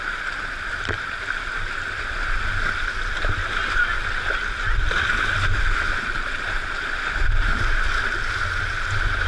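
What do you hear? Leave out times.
Steady rush of fast whitewater around a kayak on a small river in flood.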